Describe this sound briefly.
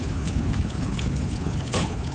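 Steady rain heard from the doorway of a moving passenger train, over the low rumble and knocking of the coach.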